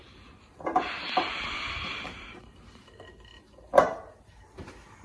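Wooden spoon scraping and stirring a dry, floury bread dough in a glass mixing bowl for a second and a half, with a few knocks. About three and a half seconds in there is one sharp knock. The dough still needs more water.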